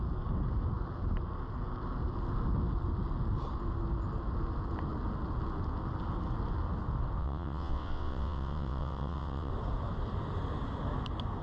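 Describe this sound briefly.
Steady wind buffeting the microphone of a moving bicycle, with tyre and car traffic noise on a wet street.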